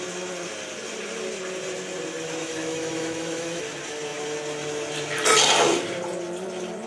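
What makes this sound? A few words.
sink water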